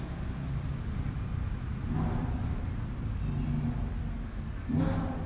walking in the Park, Traffic sound
Taichung City, Taiwan